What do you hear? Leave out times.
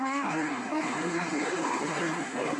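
Infiniti G35's 3.5-litre V6 revved up and held at high revs while the car spins, its tyres squealing.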